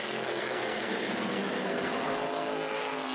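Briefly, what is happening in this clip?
Modified race car engines at racing speed as two cars run side by side past the camera.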